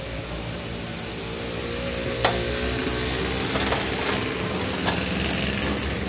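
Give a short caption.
Hiss of disinfectant mist from a SWAN backpack sprayer's wand, with a few sharp clicks from the sprayer.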